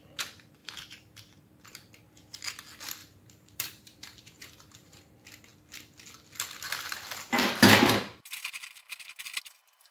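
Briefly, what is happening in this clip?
Clicks, crackles and rattles of a 3D-printed plastic flexi toy's interlocked joints being bent and worked loose by hand.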